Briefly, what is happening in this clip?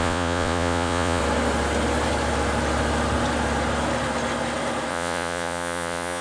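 Tractor engine running steadily under load while pulling front and rear reversible ploughs through stubble.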